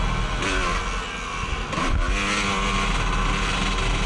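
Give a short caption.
Off-road vehicle engine being ridden hard, its pitch sweeping up and down over and over as the throttle is opened and closed. A strong low rumble runs underneath, and several sharp knocks are heard.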